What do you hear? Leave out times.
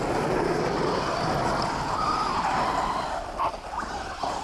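Radio-controlled monster truck driving over a dirt track: its motor and tyres on loose dirt, the sound swelling and fading as it moves.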